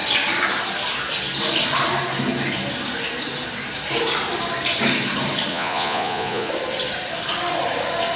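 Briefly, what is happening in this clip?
Water running from a tap into a sink, with irregular splashing as hands scoop it over a face to rinse it with cold water.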